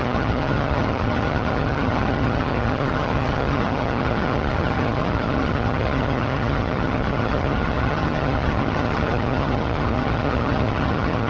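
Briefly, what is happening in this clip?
Steady rumble and hum of a ferry's engines and deck machinery heard on the open deck, with wind noise on the microphone.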